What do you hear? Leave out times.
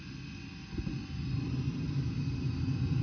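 Old Trane XE80 gas furnace, converted to propane, with its draft blower running steadily through the pre-purge.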